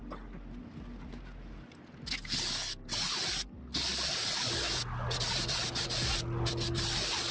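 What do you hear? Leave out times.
Hand tools scraping, rubbing and knocking on metal as a wrench is worked on a transmission crossmember bolt from underneath a 1949 Willys pickup.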